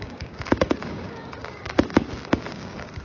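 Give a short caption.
Fireworks display: over a dozen sharp bangs at uneven intervals over a steady crackle, with a few faint whistles between them.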